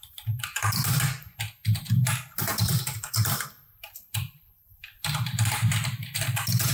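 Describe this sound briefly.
Typing on a computer keyboard: quick runs of key clicks broken by short pauses.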